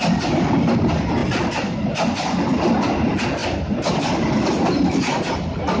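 Passenger train coaches passing close by: a loud, steady rumble with the wheels clicking over rail joints, often in pairs, a few times a second.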